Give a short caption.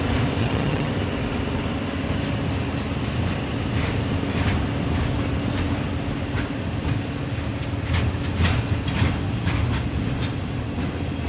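Diesel-hauled State Railway of Thailand freight train running through the station.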